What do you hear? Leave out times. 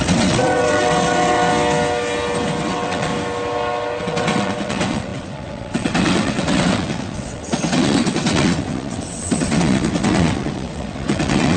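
CN freight locomotive's horn sounding a series of long blasts and one short blast, growing louder as the train approaches.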